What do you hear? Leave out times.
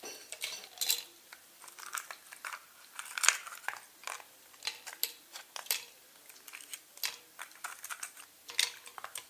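Metal spoon clinking against a glass mason jar as instant coffee is stirred, with ice cubes knocking against the glass.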